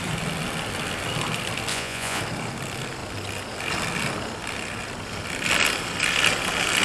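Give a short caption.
Model diesel locomotive running around a small oval of track.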